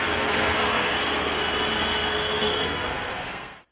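City street traffic: a steady rush of passing cars and buses, fading out and cutting off near the end.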